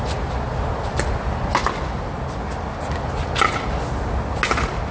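Pickleball rally: paddles striking the plastic ball with sharp pops, three loud hits a second or two apart, with a few fainter taps between them.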